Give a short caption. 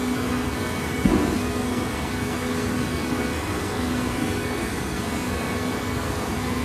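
Plastic bottle baling machine running.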